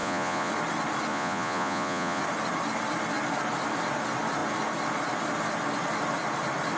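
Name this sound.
boring machine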